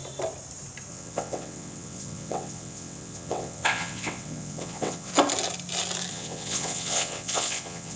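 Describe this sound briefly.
Metal clanks and scrapes of a spoon and bowl against an aluminium pressure cooker as dal is emptied into it and the lid is fitted.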